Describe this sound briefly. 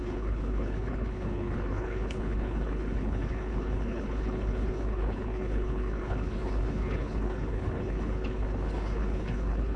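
Bobcat E42 mini excavator's diesel engine running steadily, with a deep rumble and a steady whine over it.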